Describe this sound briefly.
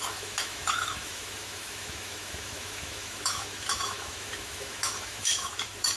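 A metal spoon clicking and tapping against a glass baking dish, in scattered light strikes and small clusters, as jelly cubes are spooned onto a custard dessert. A steady low hum runs underneath.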